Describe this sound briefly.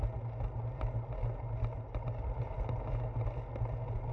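Bicycle tyres rolling fast over a concrete sidewalk, picked up through a handlebar-mounted GoPro as a steady rumble, with many small clicks and rattles throughout.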